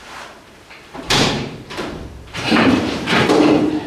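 A sudden loud bang about a second in, followed by a cluster of further knocks and clatter near three seconds.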